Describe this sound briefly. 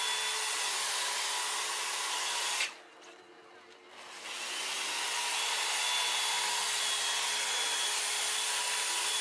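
Handheld electric power tool cutting into a block of ice, its motor running steadily with a whine.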